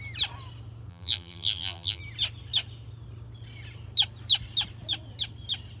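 Terns calling overhead: a rapid series of short, sharp, high calls, some sliding down in pitch, loudest a little past the middle, over a steady low rumble. The sound cuts off suddenly near the end.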